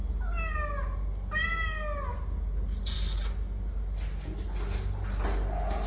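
Cat meowing: two short meows falling in pitch about a second in, a brief burst of high noise around the middle, then a longer, steadier meow near the end.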